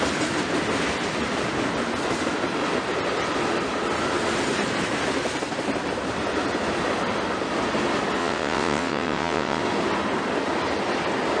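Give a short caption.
Railroad cars rolling past at close range, steel wheels clattering over the rails in a steady, continuous rumble.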